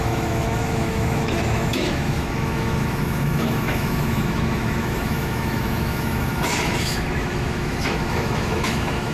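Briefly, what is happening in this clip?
Crane truck's engine running steadily to drive its hydraulic knuckle-boom crane, with scattered knocks and clatter of the steel block grab and concrete blocks.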